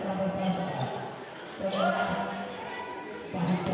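Basketball bouncing on a hard court during play, several sharp bounces, with players and onlookers calling out over it.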